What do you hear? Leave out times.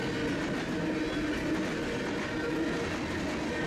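Norfolk Southern freight train led by a GE Dash 9-44CW diesel locomotive.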